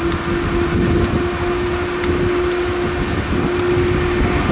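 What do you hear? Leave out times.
Electric locomotive running slowly with a freight train of car-transporter wagons: a steady humming tone from its traction equipment over a low rumble.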